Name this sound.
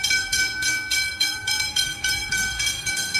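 electric train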